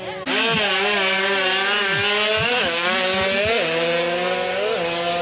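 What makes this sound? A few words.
motorcycle engine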